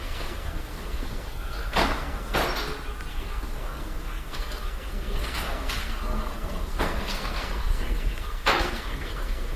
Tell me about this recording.
a second hand factory hall with used furnitures and kitchen elements in all size - metal pieces are sorted by a worker, soundmap d - social ambiences and topographic field recordings